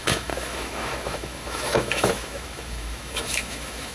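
Pages of a thick workbook being flipped and handled: a few soft clicks and rustles of paper, with a couple more light taps about two seconds in.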